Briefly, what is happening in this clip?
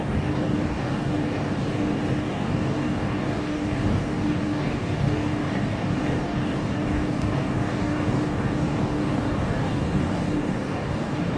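Steady cabin rumble inside a Boeing 747-400 on the ground before its takeoff roll, from the idling engines and cabin air system.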